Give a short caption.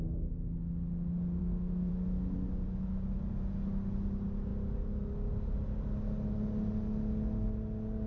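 BMW E46 M3's inline-six engine heard from inside the cabin while driving, over road noise.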